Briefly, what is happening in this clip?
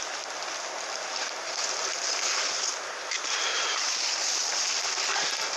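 Pine branches and needles rustling and crackling as gloved hands work through a pine being trimmed, with scattered sharp snaps.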